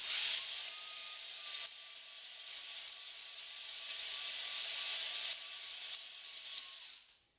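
Hand drill spinning a stone cylinder hone in an oiled bore of a Suzuki GS550 cylinder block: a steady motor whine that rises as it spins up, over the hiss of the stones scraping the cylinder wall as they break the glaze and cut a crosshatch. It stops about seven seconds in.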